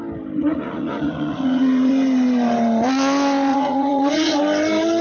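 Porsche 997 GT3 rally car's flat-six engine under hard acceleration, growing much louder about one and a half seconds in as it nears; the engine note sags a little, then from about three seconds in climbs steadily in pitch.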